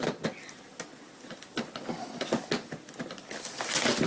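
Clear plastic packaging wrap rustling and crinkling as it is handled and pulled off a new printer, with scattered small handling clicks, loudest near the end.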